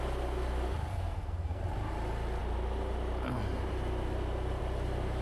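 A Honda Genio scooter's small single-cylinder engine runs steadily while riding at low speed, with its note shifting about a second in. A short sharp knock comes about three and a half seconds in.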